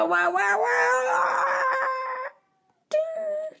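A person's drawn-out vocal cry, wavering at first and then rising in pitch for about two and a half seconds before cutting off. It is followed by a shorter steady vocal note about three seconds in.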